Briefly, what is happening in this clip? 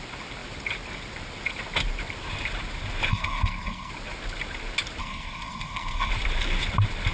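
A small sailing dinghy under way.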